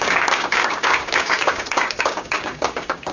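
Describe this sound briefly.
Audience applauding.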